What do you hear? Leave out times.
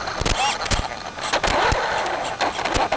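Brushless electric motor of a Traxxas 4x4 Slash VXL RC truck whining up and down in pitch as it speeds up and slows, with many quick clicks and knocks as the chassis bounces over the ground.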